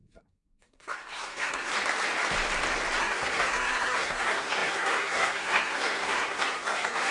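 After a second or so of near silence as the last guitar note dies away, audience applause starts about a second in and continues steadily.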